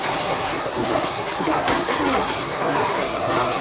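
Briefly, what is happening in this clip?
Escalator running, a steady mechanical rattle and hum from its moving steps.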